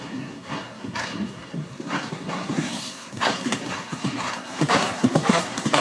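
Horse's hoofbeats at the canter on soft arena footing, growing louder from about three seconds in as the horse comes close by.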